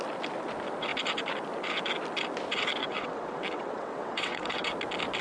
Utena, Lithuania, close to dried leaves
windy winter day. dried, curled up leaves on a branch. small mics close up